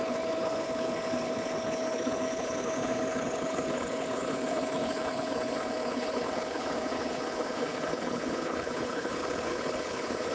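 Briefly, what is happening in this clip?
Turbocharger-based homemade gas turbine spooling up.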